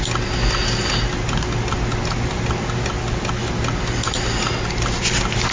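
Typing on a computer keyboard: soft, fairly even key clicks with a few sharper clicks, over a faint steady hum.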